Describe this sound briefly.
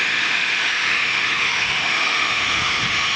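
Small homemade mechanism, a ball-bearing wheel working syringe pistons through wire rods, running fast: a steady, even mechanical rattle and whir that does not change.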